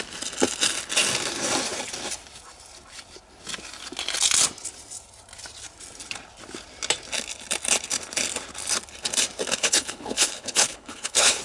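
A nylon hook-and-loop strap being pulled and threaded through a backpack's MOLLE webbing: repeated scraping and rustling of strap against webbing, with a few longer rasping pulls about one and a half and three and a half seconds in.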